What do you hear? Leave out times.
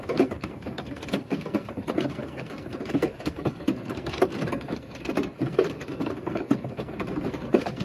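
Rain falling on the roof and windscreen of a parked Mercedes, heard from inside the cabin. The drops make a dense, irregular patter at a steady level.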